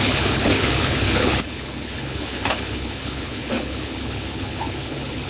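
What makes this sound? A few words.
boiling pot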